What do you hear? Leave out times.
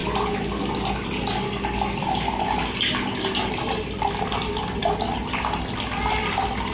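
Steady trickling and splashing of thin water streams falling from spouts into a home-made aquarium tank, with bubbling.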